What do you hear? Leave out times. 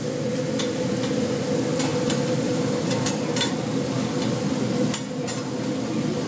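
Food sizzling on a hibachi flat-top griddle while a cook stirs and chops noodles and vegetables with two metal spatulas, the blades scraping and clicking irregularly against the steel.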